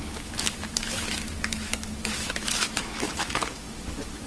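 Plastic snack wrapper crinkling as it is handled, in a run of irregular, faint crackles that ease off near the end.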